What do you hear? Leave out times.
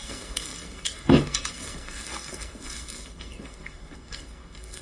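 Close-up eating and handling sounds: scattered soft clicks and smacks as an octopus tentacle is bitten and handled over a plate.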